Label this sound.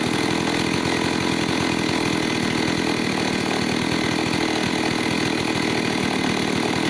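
chainsaw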